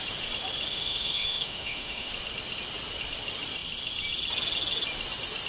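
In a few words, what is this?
owl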